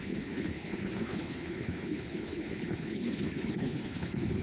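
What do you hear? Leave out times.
Steady, rough rumbling noise of being towed over packed snow, heavy in the low end, with wind on the microphone.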